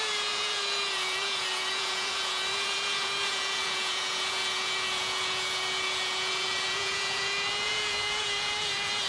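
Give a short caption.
Electric die grinder with a sphere burr running steadily with a whine as it grinds into the wood of a carved bear's face.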